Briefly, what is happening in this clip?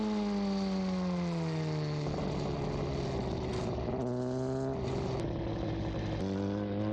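2009 Suzuki GSX-R1000's inline-four through a Two Brothers M2 carbon slip-on exhaust, heard right at the muffler with wind rush on the microphone. It holds a steady high note while cruising.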